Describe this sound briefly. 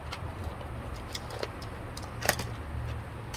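Small motorized display turntable turning, a faint low hum with irregular light clicks and ticks.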